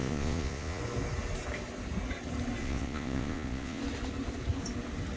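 Steady low mechanical hum of idling machinery, a constant drone with a low rumble under it.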